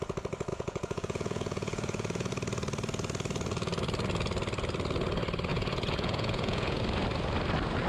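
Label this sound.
minibike engine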